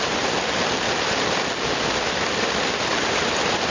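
Heavy rain pouring down in a steady, loud downpour.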